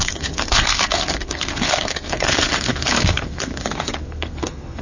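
Foil wrapper of a Panini Prizm basketball card pack crinkling as it is torn open by hand and the cards are pulled out; the dense crackling dies away about four seconds in.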